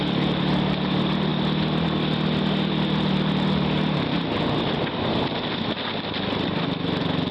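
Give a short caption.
Kawasaki KFX450R quad's single-cylinder four-stroke engine pulling the machine along a trail.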